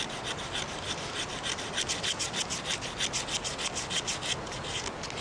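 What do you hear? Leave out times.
Swiss Army knife blade scraping the inside of old, damp birch bark in rapid repeated strokes, working up a fine tinder powder.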